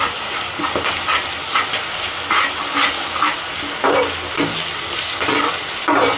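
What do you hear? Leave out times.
Chopped green capsicum sizzling in hot oil in a pan while a slotted spatula stirs it, scraping and knocking against the pan at irregular moments over a steady frying hiss.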